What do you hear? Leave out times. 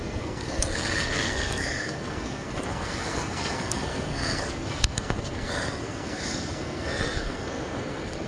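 Steady wind and water noise on the action-camera microphone at the water's edge, with a couple of brief clicks.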